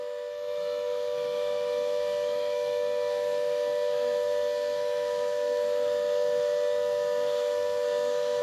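Warning siren holding a steady, loud tone without rising or falling, growing a little louder about half a second in. It sounds as the dam's spillway gates release floodwater.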